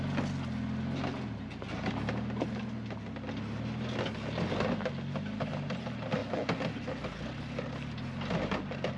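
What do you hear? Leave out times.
Off-road vehicles crawling slowly over a rocky trail, with tyres crunching and knocking on rocks and gravel.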